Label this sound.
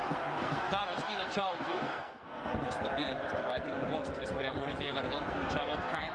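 crowd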